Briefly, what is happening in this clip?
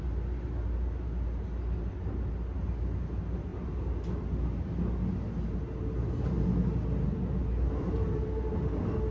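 Running noise inside a Keikyu 1000-series train car with Toyo IGBT-VVVF control: a steady rumble of wheels on track under a constant motor hum. There are a few knocks.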